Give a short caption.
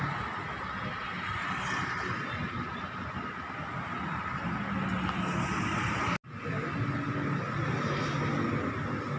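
Busy city road traffic at rush hour: a continuous mix of vehicle engines and tyres.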